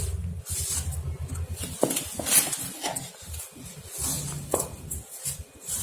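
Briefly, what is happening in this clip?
Hands squishing and kneading leftover rice with glutinous rice flour in an aluminium bowl, with a house cat giving four short rising meows.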